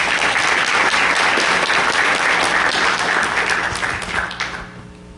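Audience applauding: dense clapping that dies away about five seconds in.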